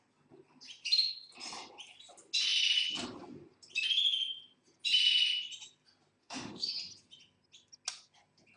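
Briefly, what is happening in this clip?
Canaries chirping.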